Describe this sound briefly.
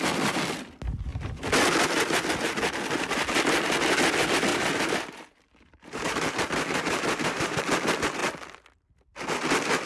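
A plastic jug filled with rocks, shaken hard.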